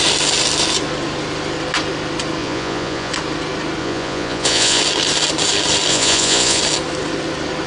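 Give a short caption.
Stick (arc) welding on a steel exhaust pipe and flange, the arc crackling in short runs.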